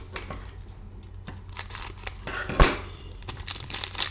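Foil wrapper of a hockey trading card pack crinkling and tearing as it is opened by hand, with a single sharp pop about two and a half seconds in.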